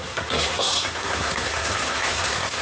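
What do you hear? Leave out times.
Sauce and onions sizzling in a hot wok, with a metal ladle stirring and clinking against the wok in two spells.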